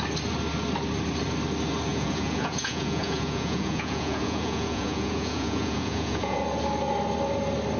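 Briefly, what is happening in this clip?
Drilling rig machinery running loudly and steadily, a dense mechanical din with a low engine hum beneath it. A few sharp metal clanks from pipe handling at the rotary table stand out over it.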